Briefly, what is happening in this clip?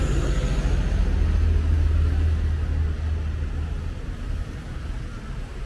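Street traffic.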